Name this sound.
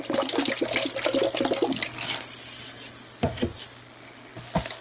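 sponge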